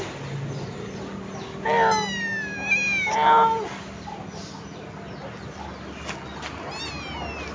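Young kitten meowing three times: a short meow, then a longer drawn-out one, then another short one.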